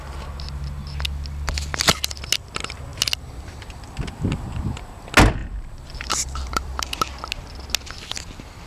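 BMW X5 doors being handled: a run of clicks and knocks, with one heavy thump about halfway through as a door shuts.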